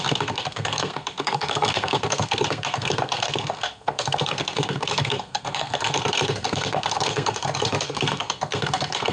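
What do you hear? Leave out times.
Stock HHKB Professional 2 with 45 g Topre electrostatic capacitive (rubber dome and spring) switches being typed on quickly, a dense run of key presses with short breaks.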